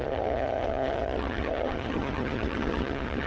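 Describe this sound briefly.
Heritage train carriage running behind steam locomotives 3016 and 3642: a steady loud rumble with rail clatter.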